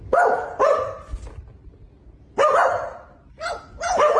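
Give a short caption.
Barking: about eight loud, short barks at irregular intervals, some in quick pairs.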